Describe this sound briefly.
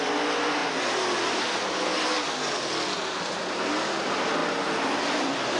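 A pack of dirt late model race cars running hard around a dirt oval, their V8 engines overlapping and rising and falling in pitch as they power through the turns and pass by.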